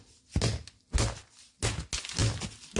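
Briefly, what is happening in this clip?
A 3/4-inch Callery pear wood stick striking a rubber training dummy again and again as a strength test, each blow a sharp thunk.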